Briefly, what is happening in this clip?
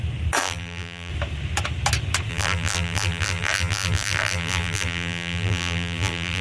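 Small metal parts clicking and tapping as linkage pieces are fitted onto a Carter Thermoquad carburetor.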